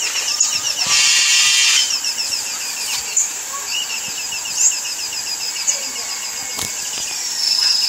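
Birds chirping in series of short repeated notes, with a louder call about half a second in that lasts about a second.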